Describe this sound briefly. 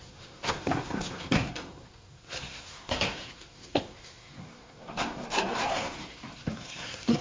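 Cleaning liquid sloshing and dripping, with scattered clinks and knocks of metal parts, as a wire basket is lifted out of an ultrasonic cleaner's tank, over a steady low hum.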